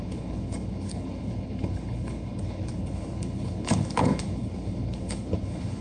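Plastic slime tubs handled and stacked on a plastic-covered table: a few soft clicks, and one sharp knock a little after three and a half seconds in as a tub is set down on the stack. A steady low hum runs underneath.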